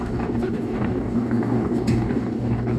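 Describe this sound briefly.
Pot of sour salmon soup boiling steadily, with a continuous bubbling crackle over a low steady hum.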